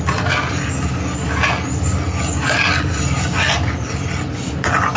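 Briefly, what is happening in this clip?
Slotted metal spatula scraping and stirring through thin curry gravy in a steel kadai, in repeated strokes.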